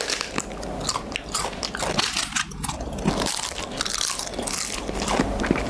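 Close-miked biting and crunching on a crisp crepe cone filled with chocolate ice cream, a run of sharp, irregular crackles with each bite and chew.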